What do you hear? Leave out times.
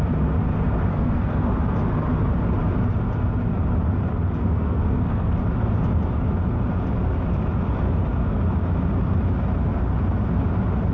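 Cabin noise of a Volvo B11R coach driving at highway speed: its six-cylinder diesel engine drones steadily under a low road rumble, with no notable change in pitch or level.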